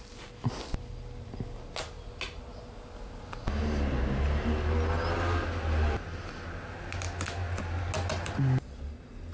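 Hands handling a large vinyl decal against a motorcycle's plastic front fairing: rustling of the sheet and scattered sharp clicks and taps, with a quick run of clicks near the end.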